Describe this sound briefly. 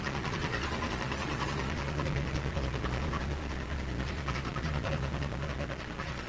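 Steam train receding out of sight, its locomotive's exhaust a rapid, even chuffing that slowly fades.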